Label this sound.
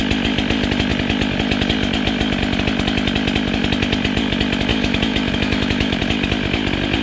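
chainsaw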